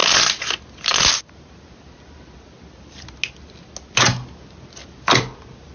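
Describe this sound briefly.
Clear slime being squished and pressed by hand in a plastic tub.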